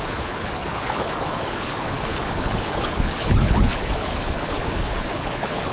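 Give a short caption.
Insects chirping steadily in a high, pulsing trill, with several low rumbling swells of noise rising and fading over it.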